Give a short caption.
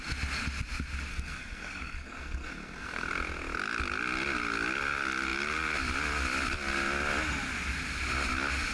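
Yamaha motocross bike's engine heard from on board, revving up and down repeatedly as it is ridden hard, with a few short lulls, under heavy wind buffeting on the microphone.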